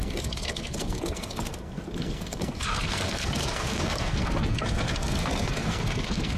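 Wind buffeting the microphone over water slapping and lapping against a plastic kayak hull on a choppy sea, with scattered small knocks throughout.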